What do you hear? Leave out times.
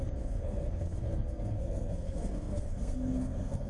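Inside the cabin of a turbocharged 2002 Nissan Maxima cruising at highway speed: steady engine and tyre rumble with a constant drone. The level stays even, with no acceleration.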